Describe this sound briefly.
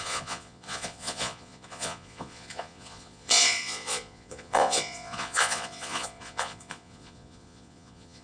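A slotted metal spoon scraping seeds and stringy pulp out of a raw halved spaghetti squash, in repeated short strokes.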